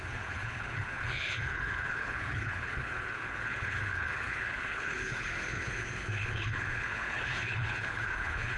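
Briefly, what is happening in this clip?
Honda CBR125 single-cylinder four-stroke engine idling steadily while the motorcycle waits stationary, with other cars swelling past a few times.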